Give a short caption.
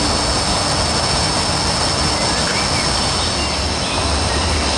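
Steady outdoor riverside background noise with a few faint, brief bird chirps.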